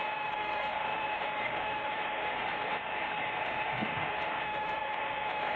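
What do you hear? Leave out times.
A machine running with a steady, loud whine and hiss, holding two fixed pitches without change.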